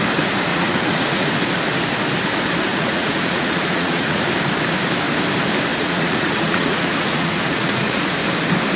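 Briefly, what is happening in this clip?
Steady, even hiss that holds the same throughout, with no distinct calls or knocks.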